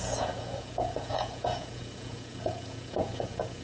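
Hands tying a ribbon around a small stack of craft blocks on a cutting mat: a scattering of short, light clicks and taps, a few in quick succession.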